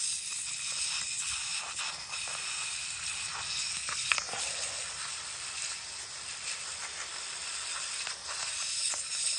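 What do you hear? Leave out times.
Hand-pumped pressure sprayer jetting water onto plastic RC car wheel rims: a steady hiss with spatter from the spray hitting the rims and paving, blasting loosened dirt off.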